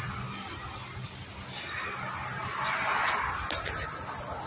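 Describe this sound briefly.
Steady, high-pitched insect trill in the background.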